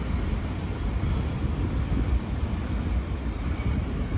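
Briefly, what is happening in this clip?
Union Pacific manifest freight train, led by GE diesel locomotives, rumbling steadily past.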